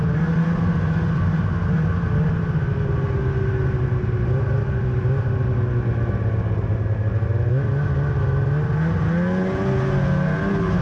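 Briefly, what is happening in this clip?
2000 Ski-Doo Summit 800's two-stroke twin engine running under throttle on the trail, its pitch easing and rising with the throttle.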